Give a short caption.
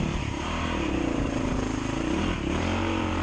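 Dirt bike engine revving up and down as the bike is ridden hard through mud and over rocks.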